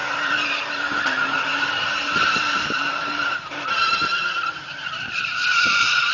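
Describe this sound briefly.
VX Holden Commodore's 3.8-litre V6, manual with factory limited-slip diff, held at high revs in a burnout while the rear tyres spin and squeal steadily. The engine note drops and climbs back up several times as the revs are worked.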